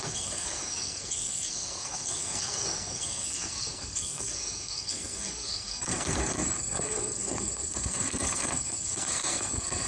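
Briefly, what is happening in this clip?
Scattered sharp knocks and taps from handwork.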